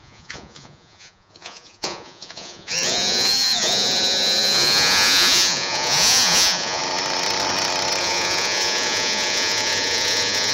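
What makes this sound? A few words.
RC nitro engine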